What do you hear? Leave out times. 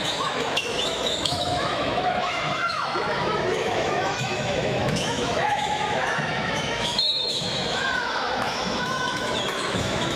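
Basketball game in an echoing gym: a ball bouncing on the hardwood court amid a steady hubbub of indistinct players' and spectators' voices.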